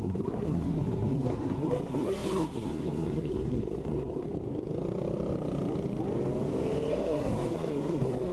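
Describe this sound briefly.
Motorcycle engine heard from the rider's own bike while riding in a group, its pitch rising and falling again and again as the throttle opens and closes and the gears change, over steady wind and road noise.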